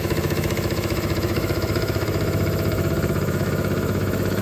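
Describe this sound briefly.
Small model steam engine running steadily, its boiler fired by a hydrogen gas burner, with the gas valve serving as the throttle.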